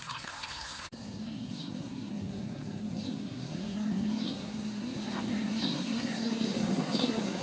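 Water pouring and trickling into a basin, cut off abruptly after about a second. Then a steady low hum, with short high chirps repeating about once a second and growing slowly louder.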